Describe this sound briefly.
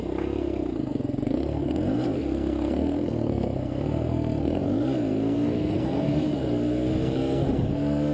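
Dirt bike engine under way, heard from the rider's seat.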